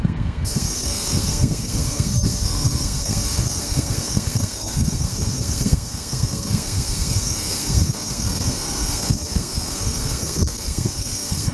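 Ultrasonic cleaning tank running: a steady high hiss from the water switches on about half a second in and cuts off suddenly near the end, over a constant low rumble.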